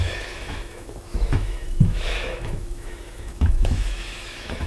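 A person breathing hard, with an exhale about every two seconds, and dull thuds of bare feet landing on a wooden floor during step-through lunges.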